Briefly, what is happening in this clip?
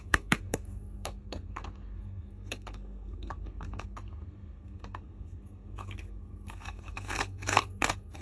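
Small plastic toy kitchen pieces and their packaging being handled during an unboxing: many sharp, irregular clicks and taps.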